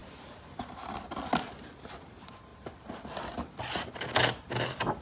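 Paper pages of a book being turned: a series of short rustles and flaps, loudest about four seconds in.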